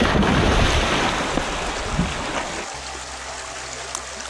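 Heavy splashing of people thrashing and plunging in a shallow river, dying down after a second or two into the steady rush of flowing river water, with one sharp click near the end.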